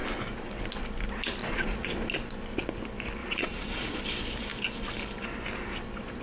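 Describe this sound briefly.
Close-miked chewing of a mouthful of steak and cheese sub on a soft sub roll, with many short, sharp wet mouth clicks scattered throughout.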